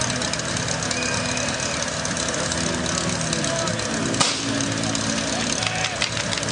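Spectators shouting and cheering, with a small engine running underneath. A single sharp crack comes a little under four and a half seconds in.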